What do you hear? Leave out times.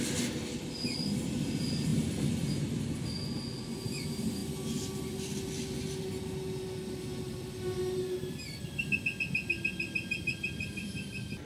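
Electric-locomotive-hauled passenger train passing close by at a station platform.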